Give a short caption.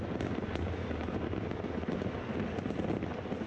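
Many fireworks going off at once: a continuous din of overlapping bangs and crackles, with sharper cracks standing out now and then.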